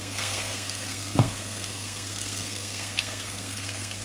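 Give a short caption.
A faint steady hum with a brief cluster of clicks as oven control buttons are pressed. After a cut, a steady hiss with light scrapes and knocks as a wooden spoon serves food from a pot onto a ceramic plate.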